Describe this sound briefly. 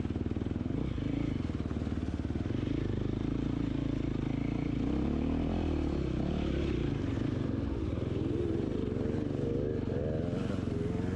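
Enduro dirt bike engine running and revving up and down, heard from on the bike as it is ridden over a trail.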